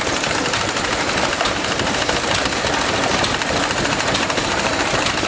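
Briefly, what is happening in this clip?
Several small vintage stationary engines running together: a steady, fast mechanical clatter of ticking and firing.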